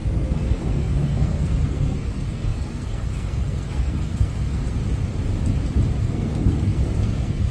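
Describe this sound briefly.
Heavy rain falling steadily under a continuous low rumble of rolling thunder, which swells and fades a little without a sharp crack.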